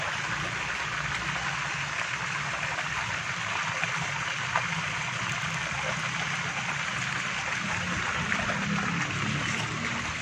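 Steady hiss like running water, with a faint low murmur underneath and one or two faint clicks.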